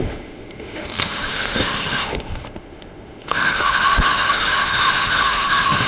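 A fishing reel being cranked: a short spell of winding about a second in, then steady winding from about halfway through.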